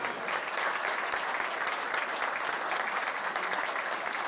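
A large audience applauding, with one person's claps loud and close among the dense clapping of the crowd.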